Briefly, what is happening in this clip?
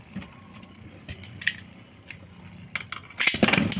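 Metal and plastic Beyblade spinning tops clashing and skittering around a plastic bowl stadium: sharp clacks and rattles.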